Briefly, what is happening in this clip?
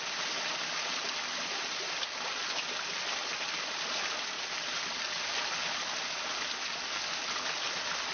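Small rock waterfall: thin streams of water trickling and splashing steadily down stone, an even hiss of falling water with little deep rumble.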